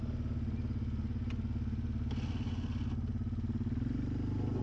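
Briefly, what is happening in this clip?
2004 Suzuki Eiger 400 ATV's single-cylinder four-stroke engine running while it pushes snow with a front plow blade.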